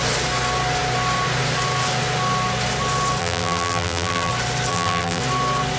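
A vehicle's backup alarm beeps at an even pace, about one and a half beeps a second, over the steady drone of running engines.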